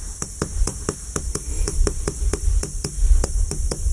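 Chalk tapping and scraping on a chalkboard during handwriting: a quick run of faint clicks, about five a second.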